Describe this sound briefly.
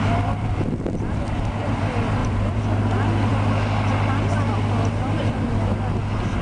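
Steady low engine hum, unchanging throughout.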